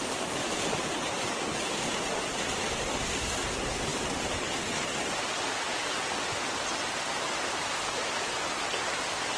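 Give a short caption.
Steady rushing of flowing river water.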